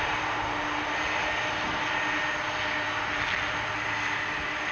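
Boeing 747 jet engines running steadily at low taxi power: a constant rumble with a steady high whine. The whine stops abruptly near the end.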